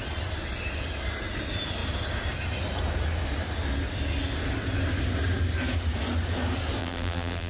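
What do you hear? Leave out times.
Union Pacific 1943's air horn sounding several blasts.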